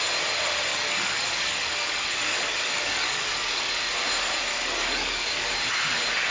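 Steady rushing machine noise from the house construction site next door, with a brief hiss about five and a half seconds in.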